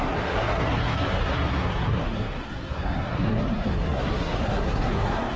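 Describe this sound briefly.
Surf breaking and washing up a beach.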